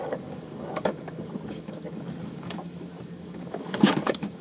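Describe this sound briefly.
Off-road vehicle driving over rough ground: a steady engine drone under constant loose rattling and jangling, with occasional knocks.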